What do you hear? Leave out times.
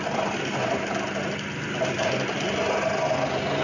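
Hand-held buffing machine running, its abrasive wheel grinding the tread rubber. This roughens the rubber so that it will bond in retreading. A steady motor hum carries a higher whine that swells and dips as the wheel bears on the rubber.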